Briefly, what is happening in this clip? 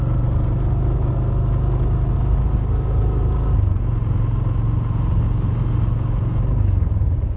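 Small motorbike engine running at a steady cruise.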